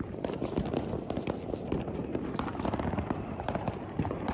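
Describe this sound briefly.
Firecrackers going off in many scattered, irregular bangs and pops over a steady background hiss.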